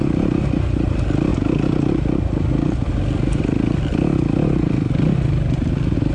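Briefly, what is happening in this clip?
Single-cylinder enduro dirt bike engine running under load, its revs rising and falling with the throttle, with scattered short clattering knocks over rough ground.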